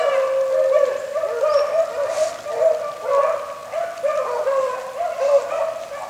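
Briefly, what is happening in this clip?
A pack of beagles baying and howling as they run a rabbit on its scent trail. Several dogs are heard at once, their overlapping calls carrying on almost without a break.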